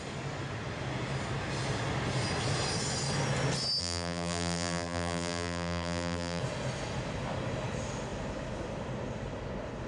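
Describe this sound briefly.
Freight cars of a CSX welded-rail train rolling past on steel wheels.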